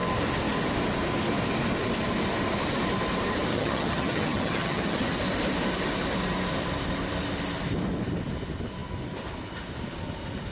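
Three coupled Pacific National NR class diesel-electric locomotives passing close by, with steady engine rumble and wheel-on-rail noise. The sound eases off and gets quieter about seven and a half seconds in.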